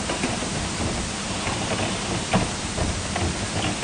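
Electrical wires being handled and tucked into a breaker panel: scattered faint clicks and taps of wire and metal, the sharpest a little past halfway, over a low steady hum.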